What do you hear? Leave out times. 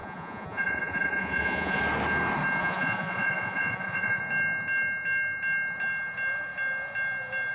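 An approaching train's rumble slowly grows louder.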